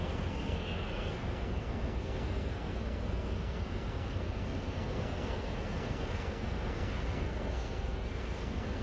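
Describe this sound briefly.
Ship's engines running with a steady low rumble on an offshore supply vessel.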